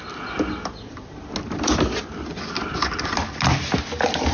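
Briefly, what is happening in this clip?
Handling noise as coax cable and its plug are worked by hand.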